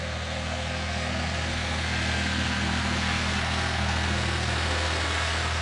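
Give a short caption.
Single-axle walking mower's small engine running under load as it mows grass.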